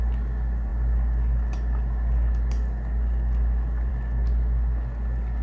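A steady low rumble and hum, with a few light clicks of a metal ladle against an aluminium pot as the coconut-milk vegetable stew is stirred.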